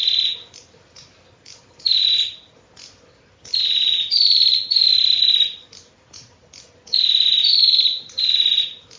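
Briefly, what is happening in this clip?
Female prinia (prenjak) giving its rapid 'ngetir' trilling call, the female's call that draws males.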